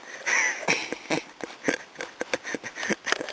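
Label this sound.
rustling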